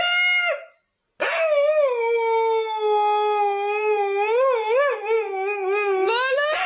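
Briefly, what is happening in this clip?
A husky howling.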